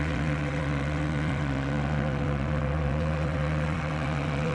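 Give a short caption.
Case 1845C skid steer's four-cylinder diesel engine running steadily.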